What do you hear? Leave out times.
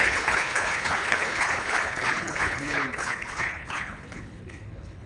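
Audience applauding.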